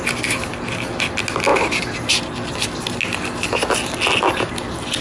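Scattered small clicks, taps and soft rustles of hands working a doll's shoe onto its foot, toe first and then the heel.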